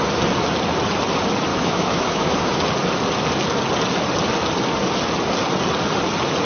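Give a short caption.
Steady rain falling, an even, unbroken hiss.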